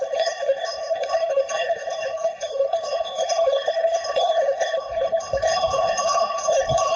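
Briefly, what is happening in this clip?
Many livestock bells clanking and ringing together at different pitches, as on a flock of sheep moving or grazing.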